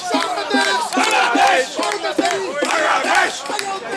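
A group of cricket supporters chanting together in short, rhythmic shouts, about two or three a second, with drum beats among them.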